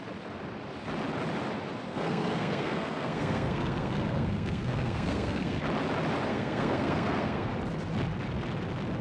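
Warship naval guns firing in a sustained bombardment, a dense continuous rumble of blasts and shell explosions with no gap between shots.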